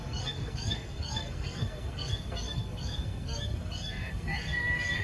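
A bird calling a rapid, regular series of short rising chirps, about three a second, which stops shortly before the end. A second, longer steady whistled note comes in near the end, over a low background rumble.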